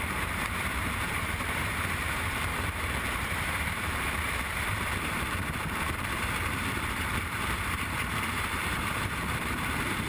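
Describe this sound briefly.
Loud, steady rush of freefall wind blasting over a helmet-mounted camera's microphone, beginning in the slipstream at the open aircraft door.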